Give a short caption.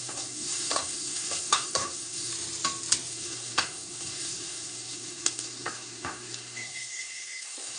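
Sliced red onion and garlic sizzling in a frying pan while a metal spoon stirs them, clacking and scraping against the pan many times.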